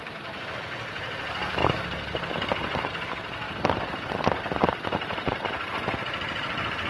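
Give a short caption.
Engine of a moving vehicle running steadily.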